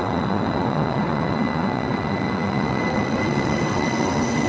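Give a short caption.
Electric multiple-unit trains running through the station, with steady wheel-on-rail noise throughout.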